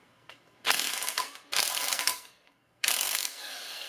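Bauer corded half-inch impact wrench hammering on a Honda K24A's camshaft gear bolt to break it loose, in three bursts of about a second each; the last trails off as it winds down.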